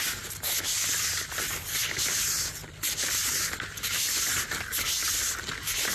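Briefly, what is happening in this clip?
Flat plastic drip tape sliding through a hand and rubbing against the microphone.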